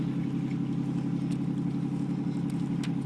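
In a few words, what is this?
boat engine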